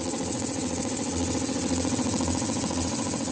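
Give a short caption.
Blackridge 2.5 HP belt-drive air compressor running steadily on its first start, capacitor-start electric motor driving the pump.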